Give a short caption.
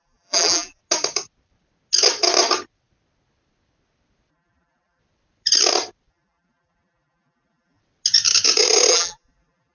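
Reed pen (qalam) nib scratching across paper in short separate strokes as Arabic script is written.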